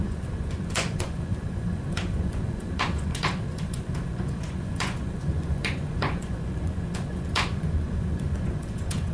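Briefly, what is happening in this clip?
Wood fire crackling in a fireplace.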